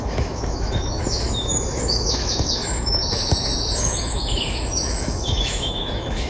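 A songbird singing a string of rapid, high chirping trills, starting about a second in and stopping after about six and a half, over steady low background noise.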